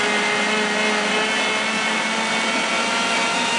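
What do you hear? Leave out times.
Countertop blender running on high, blending coconut meat with coconut water.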